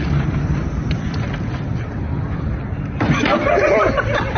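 Low, steady outdoor background noise with no clear event, likely town traffic and wind. A little past two and a half seconds in, men's voices come in briefly with a sharp click.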